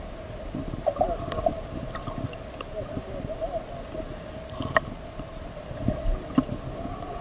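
Muffled underwater ambience from a camera held below the sea surface: a steady hum with scattered faint clicks and ticks.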